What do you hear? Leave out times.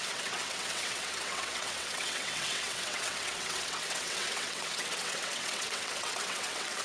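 Monsoon rain falling steadily onto a wet terrace: an even hiss of rain with many scattered sharper drop splashes.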